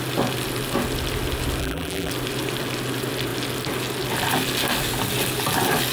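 Mutton pieces sizzling as they fry in their own fat in a metal pot, the water already cooked off, while a slotted metal spatula scrapes and clinks against the pot as they are stirred. The scraping and clinking grow busier and louder in the last couple of seconds.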